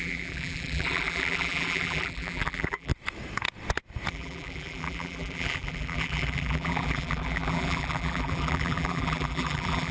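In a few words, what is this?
wind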